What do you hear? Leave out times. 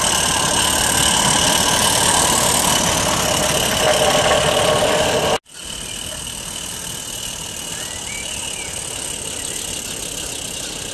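Regner Vincent live-steam garden-railway locomotive running with a goods train: rapid steam chuffing and the rattle of small wheels on the track, growing steadily louder as it approaches.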